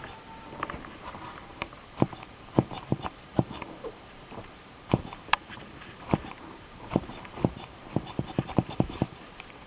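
A cat's teeth and claws clicking and tapping on a plastic turkey baster as it bites and swats at it: irregular sharp clicks, bunched more closely near the end.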